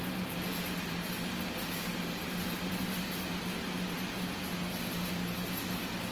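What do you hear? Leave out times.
Seoul Line 7 subway train running into the station behind the platform screen doors, a steady low hum and rumble as it slows to a stop.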